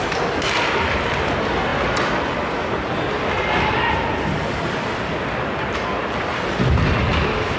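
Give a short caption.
Ice hockey arena during play.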